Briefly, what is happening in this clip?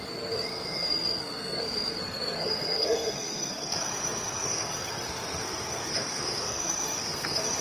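High-pitched electric whine from an RC rock crawler's motor and gear drive, its pitch stepping up and down as the throttle is eased on and off while the truck crawls over rocks.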